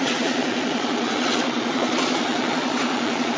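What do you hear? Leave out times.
Steady low drone of a running engine, holding even throughout, with a few faint high ticks over it.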